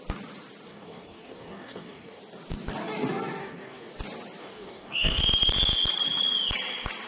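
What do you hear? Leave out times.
Basketball game on a gym court: a ball thumps on the floor amid short sneaker squeaks.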